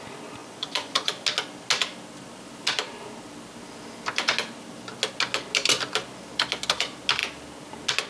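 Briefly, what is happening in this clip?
Keystrokes on a Tandy Color Computer keyboard, typed in short irregular bursts of sharp clicks over a faint steady hum.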